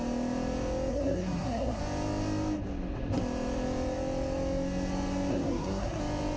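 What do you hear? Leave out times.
Rally car engine heard from inside the cabin, accelerating hard through the gears: the pitch climbs, drops back at each upshift and climbs again.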